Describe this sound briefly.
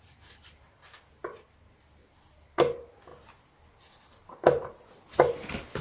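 Engine side cover on a Triumph Bonneville being worked loose and pulled off the crankcase by hand: several separate metallic knocks and clunks.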